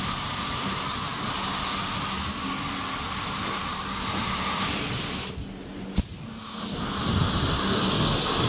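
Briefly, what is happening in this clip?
Compressed-air paint spray gun hissing steadily as it sprays paint onto a truck's side panel.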